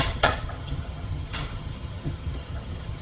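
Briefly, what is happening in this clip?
Scattered clicks and knocks of an outboard's lower cowling being handled and pressed into place against the motor.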